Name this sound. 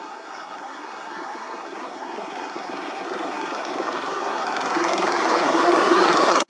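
vehicle engine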